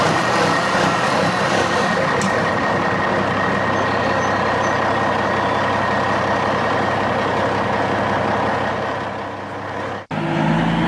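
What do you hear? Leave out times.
Truck engine sound running steadily.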